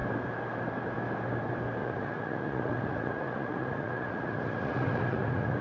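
Steady hiss of an air traffic control radio feed between transmissions, with a faint constant whistle-like tone and a low hum underneath.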